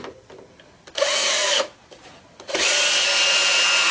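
Cordless drill-driver driving 40 mm wood screws into a wooden disc: a short burst about a second in with a rising whine, a pause, then a longer steady run from a little under three seconds in.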